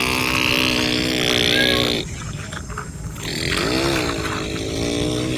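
Two long, drawn-out vocal calls. The first is held steady on one pitch and stops about one and a half seconds in. The second, about three seconds in, rises and falls.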